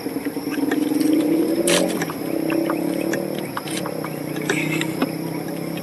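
A steady low hum made of several tones, with scattered small clicks and rustles of a nylon gill net being handled as fish are picked out of it.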